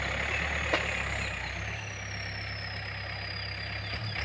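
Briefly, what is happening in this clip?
Yanmar 514T tractor's diesel engine running steadily under load as it pulls a disc plough through the soil. A faint high whine wavers slowly up and down in pitch over it.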